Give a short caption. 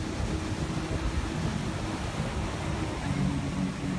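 Motorboat running at speed: wind rushing over the microphone and the wake churning behind the stern, with a steady engine hum underneath that comes and goes.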